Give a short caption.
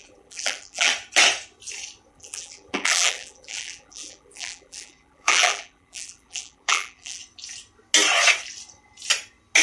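A metal spoon stirring a wet mix of cooked grated pumpkin and jaggery syrup in a wide metal paraat: irregular wet scrapes and clicks of the spoon against the dish, a few of them longer strokes.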